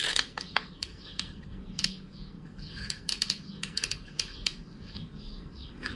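Irregular light clicking from a hand caulking gun as its trigger is squeezed, running a bead of sealant around a differential bearing housing; the clicks come singly and in quick clusters.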